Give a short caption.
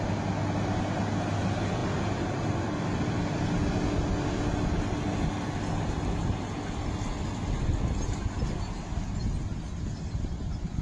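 Case MX 270 Magnum tractor's 8.3-litre Cummins six-cylinder diesel running steadily while pulling a wide seed drill.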